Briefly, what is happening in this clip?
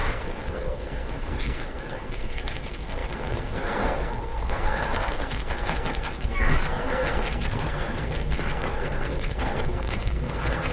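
Heavy breathing close to the microphone, with the rapid rattling patter of a seasoning shaker being shaken over the ribs.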